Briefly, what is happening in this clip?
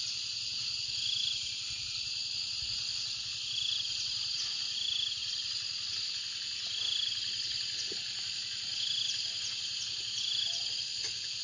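Insects chirring steadily in high-pitched bands.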